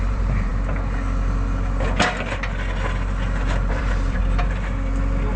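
JCB 3DX backhoe loader's diesel engine running steadily as the backhoe arm digs, with one sharp knock a little over one and a half seconds in.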